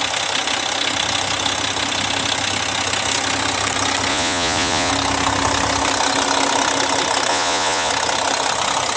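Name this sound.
diesel engine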